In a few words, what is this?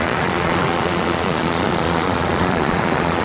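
hiss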